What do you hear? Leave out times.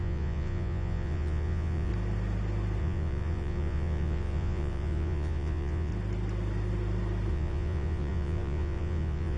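John Deere 410G backhoe loader's four-cylinder diesel engine running steadily, with a low, even drone.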